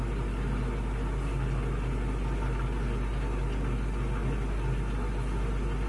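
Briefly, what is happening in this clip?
Steady low hum with a faint hiss above it, unchanging throughout.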